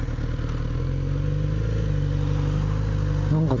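Kawasaki Z900RS inline-four engine running at a steady speed while the motorcycle cruises, with low wind rumble on the helmet microphone. A man's voice starts just before the end.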